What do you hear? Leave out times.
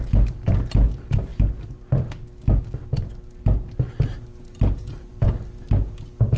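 18-inch hand-pumped hydraulic cutter being worked on a 16 mm hardened steel U-lock shackle.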